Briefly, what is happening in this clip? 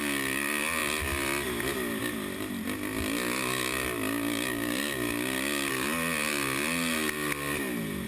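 Motocross dirt bike engine, close up, revving hard and backing off again and again as the rider works the throttle and gears around the track.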